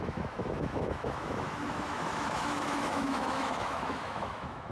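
A semi-trailer truck passing close by on the road, its tyre and engine noise swelling to a peak about three seconds in and then fading. Wind gusts rumble on the microphone in the first second or so.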